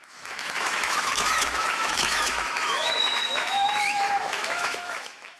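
Audience applauding, with a few voices calling out over the clapping; it fades in at the start and fades out just before the end.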